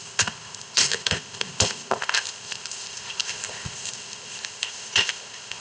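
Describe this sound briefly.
Scattered sharp clicks and light taps as a phone is pried open with a plastic opening tool and its parts are handled.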